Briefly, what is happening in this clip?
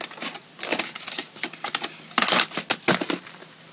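A VHS cassette and its plastic case being handled: scattered rustles and a few sharp clicks.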